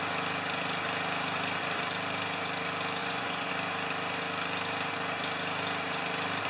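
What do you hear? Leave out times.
Powermore lawn mower engine running steadily at speed.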